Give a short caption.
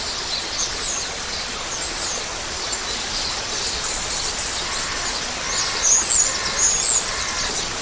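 Creek water running steadily, with small birds chirping over it throughout.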